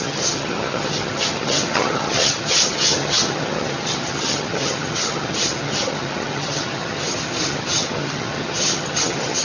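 Gem Jr single-edge safety razor scraping over stubble on the neck in a faint run of short, quick strokes during a touch-up pass. The strokes are loudest about two and a half to three and a half seconds in.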